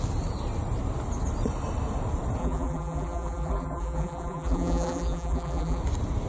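A steady, high-pitched chorus of insects chirring in the woods. A few soft rustles are heard over it, the clearest about four and a half seconds in, as someone pushes on foot into the undergrowth.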